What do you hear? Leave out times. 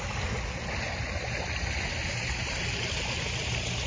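Water of a tiered fountain spilling from its raised bowl and splashing into the basin below, a steady rushing and splashing.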